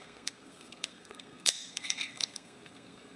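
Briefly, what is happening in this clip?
Scattered light metallic clicks and scrapes of a screwdriver being worked in the keyway of a Best 7-pin interchangeable-core padlock that has been picked to its control shearline.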